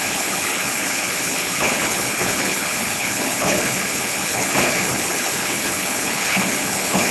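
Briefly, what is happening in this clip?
Laser cutting machine cutting 2 mm stainless steel sheet.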